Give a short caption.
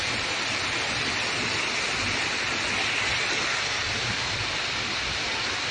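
Water spilling over the crest of a small concrete stream check dam and falling in a thin sheet, a steady rushing noise heard close up.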